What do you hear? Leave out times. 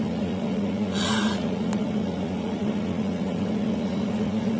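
A steady low hum over an even background hiss.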